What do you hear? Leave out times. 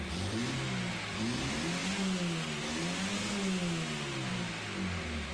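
Chevrolet S-10's GM 2.5-litre iron-block four-cylinder, running with no radiator or coolant, revved hard again and again toward 6,000 rpm, beyond its 4,500 rpm redline.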